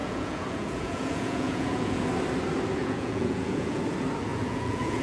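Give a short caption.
Munich S-Bahn electric multiple unit pulling out and accelerating away: a wheel-and-rail rumble with its traction motors whining in several rising tones, growing louder.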